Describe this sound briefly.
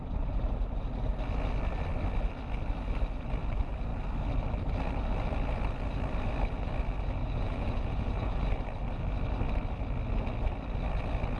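Motorbike riding at speed: steady, loud rush of wind and engine noise with no breaks.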